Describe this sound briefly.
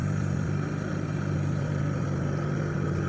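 Hitachi mini excavator's diesel engine running steadily.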